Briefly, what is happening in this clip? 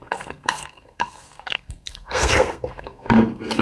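Close-miked eating: chewing and slurping spaghetti, with chopsticks clicking and scraping against a ceramic plate in irregular taps, and a few louder stretches of eating.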